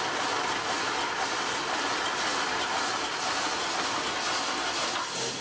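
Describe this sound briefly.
Automatic reinforcing wire mesh welding machine running at speed, its welding head spot-welding cross wires onto the line wires: a steady hiss-like clatter full of rapid fine clicks with a few faint steady tones.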